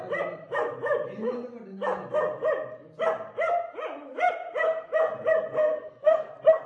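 A young German Shepherd puppy, about three months old, barking over and over in short, high yaps, about three a second.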